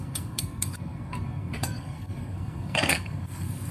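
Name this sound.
gas stove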